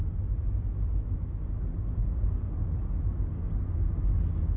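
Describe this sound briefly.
Steady low rumble of a car driving along, engine and tyre-on-road noise, with a few faint high chirps in quick runs now and then.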